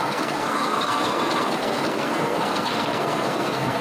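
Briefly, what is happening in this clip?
Mercury 50 hp outboard motor on a bass boat running steadily at low speed.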